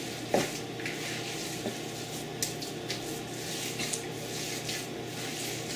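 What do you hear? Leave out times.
Hands squishing and kneading a wet fish-and-breadcrumb mixture in a plastic bowl.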